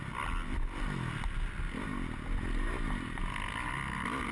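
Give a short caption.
Dirt bike engine heard from a camera mounted on the bike, revving up and falling back again and again as the rider works the throttle over the jumps.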